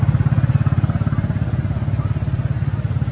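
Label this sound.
engine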